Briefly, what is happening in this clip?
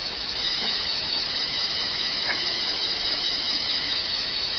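Small electric motors of a remote-controlled LEGO Technic backhoe whining as they drive the digger arm, the tone starting and stopping as different functions run, over a steady hiss.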